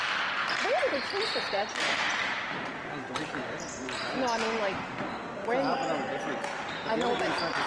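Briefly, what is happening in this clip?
Ball hockey play on a gymnasium's hardwood floor: sticks and ball clacking and knocking in sharp, irregular hits, with players shouting to one another. The hall's echo rings after each hit.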